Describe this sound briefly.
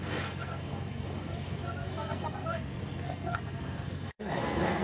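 Onlookers talking over a steady low engine drone at a car fire.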